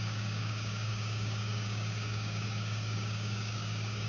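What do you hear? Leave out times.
Boat engines running steadily at speed with a constant low drone, under a loud steady rush of wind and spray as rigid-hull inflatable rescue boats run side by side.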